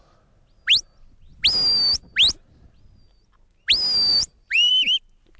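Shepherd's whistle commands to a working border collie: about six sharp notes, some quick upward sweeps and some sweeping up into a held high note, with short gaps between them. These are the handler's directional flank and stop signals steering the dog round the sheep.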